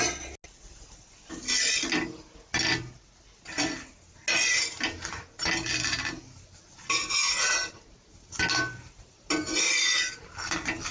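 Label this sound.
spatula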